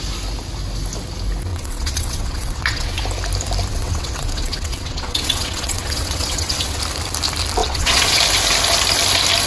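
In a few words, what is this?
frying oil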